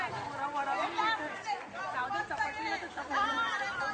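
Several women's voices talking over one another in lively chatter.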